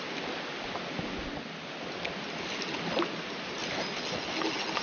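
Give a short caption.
Rain falling steadily on a shallow creek along with its running water: an even hiss with a few faint ticks.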